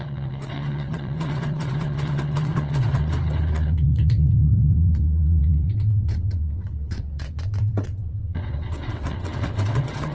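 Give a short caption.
Domestic sewing machine top-stitching through vinyl, running in stretches with fine rapid clicks.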